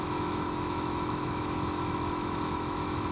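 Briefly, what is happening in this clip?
Motorcycle engine running at a steady cruise, its note holding level with no gear changes, over a constant rush of wind and road noise.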